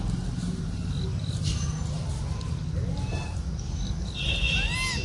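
A baby rhesus macaque gives a short, high coo that rises and falls in pitch, about four seconds in, with fainter calls shortly before it, over a steady low rumble.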